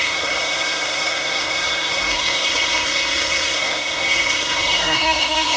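Makita cordless oscillating multi-tool running steadily at one pitch, its plunge blade cutting around the edge of a mortise in a wooden plank.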